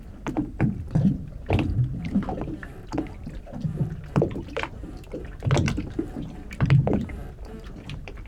Polymer wharf at Hwapo Maeul 화포 마을 부두
...Lunar New Year...mid-winter night...remarkably quiet Korea
25 January 2020, 23:00